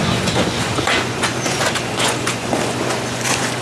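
Soft, irregular footsteps on a floor, with a faint steady low hum beneath.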